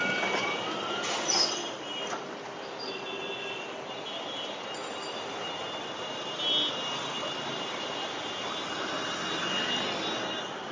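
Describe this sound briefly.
An old Calcutta tram running on its rails, heard from on board.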